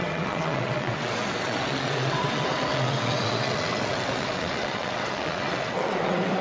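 Steady running noise of radio-controlled model vehicles: an RC tractor pulling a tipper trailer, then an RC crawler excavator. The sound changes about five and a half seconds in.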